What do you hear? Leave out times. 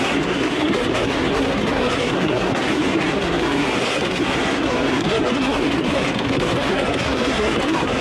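Mascletà firecrackers going off in a dense, unbroken barrage, the bangs so close together that they merge into one continuous din. The sound is loud enough to overload the phone's microphone.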